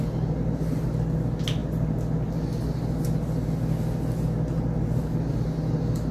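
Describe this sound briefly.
Kitchen knife working open the foil wrapper of a block of cream cheese, using the blunt back of the blade: faint crinkling with three short sharp clicks.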